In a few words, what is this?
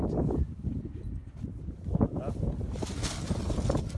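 footsteps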